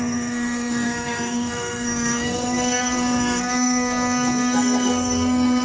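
A 12 V 775 DC motor spinning a small cutting disc at steady speed, giving a steady whine, as the disc grinds through a bundle of thin metal rods.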